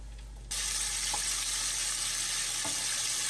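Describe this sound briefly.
Flour-coated chicken deep-frying in hot oil.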